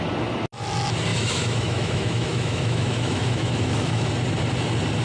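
Steady low hum and rushing noise of a restaurant's ventilation and grill exhaust system. It breaks off for an instant about half a second in, then carries on unchanged.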